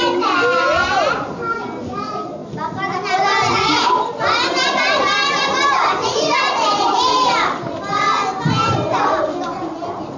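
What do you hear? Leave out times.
Many young children's voices talking and calling out at once, a steady high-pitched jumble of overlapping chatter.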